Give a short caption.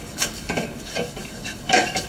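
Silicone pastry brush greasing a metal bundt pan with melted butter: soft brushing and a few sharp knocks of the brush against the pan and the butter glass.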